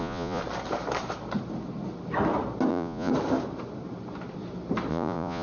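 Scattered kitchen handling sounds: a few sharp clicks and knocks with brief rustling, the loudest knock nearly three seconds in.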